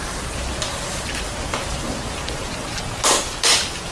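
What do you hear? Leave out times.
Metal hand tools clicking and clinking against bicycle crank and bottom-bracket parts as the crankset is fitted and tightened with a ratchet wrench. The clicks come singly.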